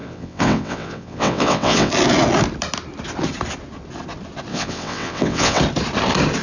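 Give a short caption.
Cardboard shipping box being cut and torn open by hand: tape slit with a small blade, cardboard ripping and rustling in irregular bursts, with a few sharp knocks as the box is handled.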